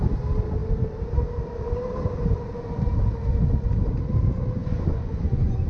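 Electric go-kart's motor whining under way, the pitch rising a little and then easing down with speed, over a steady low rumble of the kart running on the track.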